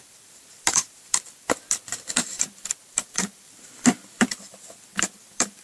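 Crochet hook clicking and tapping against the plastic pegs of a Rainbow Loom as rubber bands are hooked off: sharp, irregular small clicks starting about half a second in.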